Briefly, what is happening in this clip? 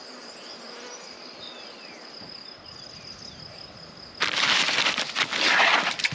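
Outdoor insects buzzing and chirping steadily, with a thin high-pitched chirring tone and a few faint chirps.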